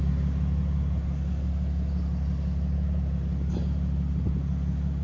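2007 Ford Taurus SE's V6 idling steadily, heard at the exhaust tip as a low, even rumble, running clean with no smoke after a Seafoam treatment.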